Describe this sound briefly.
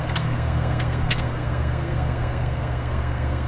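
Vintage Eskimo Model 12106 box fan, freshly oiled, running on its lowest speed with a steady low motor hum. A few short sharp clicks come at scattered moments.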